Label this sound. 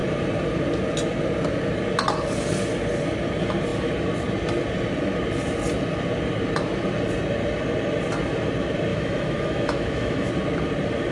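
ladle and wok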